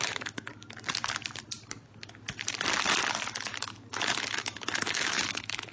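Clear plastic packaging bag crinkling as hands squeeze a soft foam cake-slice squishy inside it, in three bouts with short pauses between.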